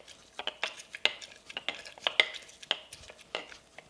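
Metal muddler crushing mango cubes in the bottom of a glass: a series of short knocks and clinks, about two or three a second, as it is pressed and twisted against the glass.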